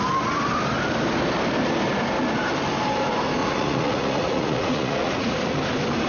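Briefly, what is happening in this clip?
JR Freight container train, an EH500 electric locomotive hauling Koki container flatcars, rolling past with a steady clatter of wheels on rail.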